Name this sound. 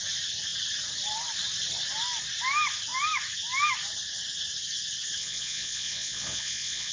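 monkey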